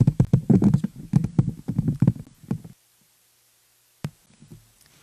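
Handling noise from a microphone being grabbed and repositioned on its boom stand, heard through that same microphone: a quick run of dull thumps and rubbing for about three seconds, then a single sharp click a second or so later and a couple of faint knocks.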